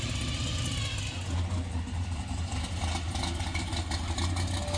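Loud, deep exhaust rumble of modified drag-style muscle cars rolling slowly past one after another, with a choppy, pulsing note.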